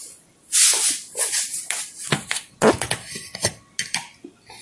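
Handling noise as the camera is picked up and carried: rustling and rubbing with a string of irregular clicks and knocks, the loudest about three seconds in.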